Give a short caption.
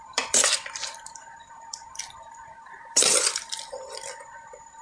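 A metal spoon clinking against glass bowls a few times while syrupy candied watermelon-rind pieces are spooned in, with soft squelches.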